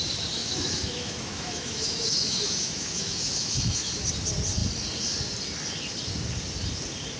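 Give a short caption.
Steady rain falling, heard as a continuous hiss.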